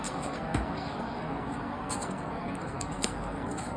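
Light handling sounds of hands on a plastic high-chair tray and a small piece of paper: a soft knock about a second in, then scattered small clicks and rustles over a steady low background hum.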